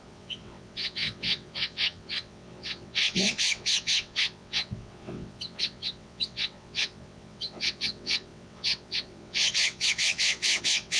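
House martin chicks giving short, high, repeated begging calls while being hand-fed maggots, in quick runs that are densest and loudest about three and a half seconds in and again from about nine and a half to eleven seconds in.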